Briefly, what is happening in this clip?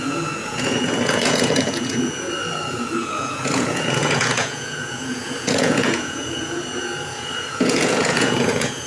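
Electric hand mixer running at medium speed, its beaters churning a thick cake batter of creamed margarine, egg and flour in a plastic bowl.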